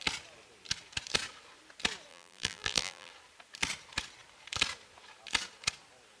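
Fireworks of a Bolognese battery going off: a quick, irregular string of sharp cracks, about two a second, with gold fountains and comet shots firing from the ground. The loudest crack comes near the end.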